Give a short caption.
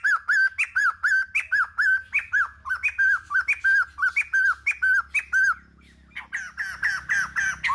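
White-crested laughingthrush singing loudly.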